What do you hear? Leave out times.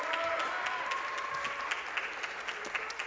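Audience clapping.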